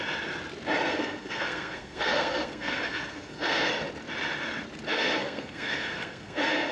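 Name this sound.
breathing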